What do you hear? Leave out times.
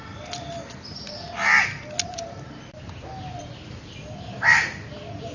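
Hard-boiled eggs being peeled by hand over a bowl of water.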